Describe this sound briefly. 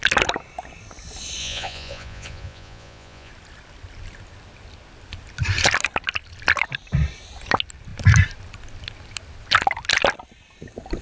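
Seawater sloshing and splashing around a camera held at the surface, with irregular sharp splashes and knocks as a speared white seabass is handled in the water.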